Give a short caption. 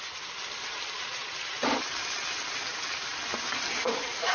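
Mutton pieces and ginger-garlic paste frying in oil with a steady sizzle.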